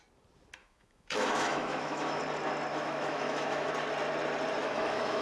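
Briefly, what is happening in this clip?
A few faint clicks.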